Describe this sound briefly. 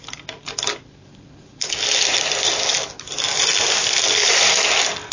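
Scrabble tiles being swirled and shuffled by hand on a table: a dense clattering rattle of many small clicks.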